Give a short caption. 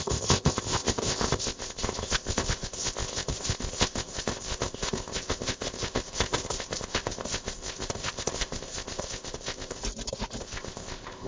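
Peeled bellflower roots being kneaded and rubbed by gloved hands with coarse sea salt and a little water in a stainless-steel bowl.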